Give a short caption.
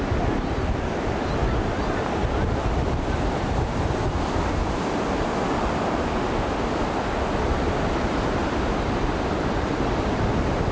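Ocean surf washing ashore with wind buffeting the microphone: a steady, even noise, heaviest in the low end.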